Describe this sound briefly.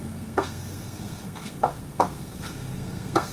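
Pen tip tapping and clicking on the glass of an interactive smart board while writing: a string of light, irregular taps over a faint room hiss.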